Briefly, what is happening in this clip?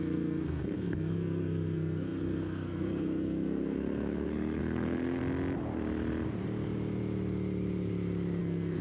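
Royal Enfield Interceptor 650's parallel-twin engine running through Lextek slip-on exhausts under way. The engine note climbs under acceleration and drops at each gear change, again and again.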